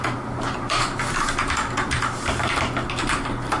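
Typing on a computer keyboard: an uneven run of quick keystrokes, the sharpest about a second in, over a faint steady hum.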